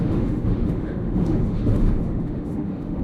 Taipei, Taiwan - Take the MRT
Inside the MRT train, Sony PCM D50 + Soundman OKM II